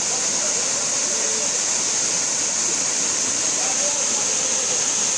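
Waterfall pouring steadily onto rock, a constant rush of water, with faint voices in the background.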